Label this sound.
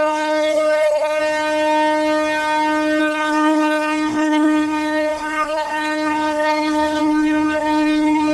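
train horn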